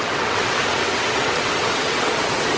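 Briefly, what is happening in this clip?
Dam outlet discharge on the Boise River at about 8,500 cfs: a steady rush of water blasting from the outlet pipe as a rooster-tail spray and crashing into the churning river.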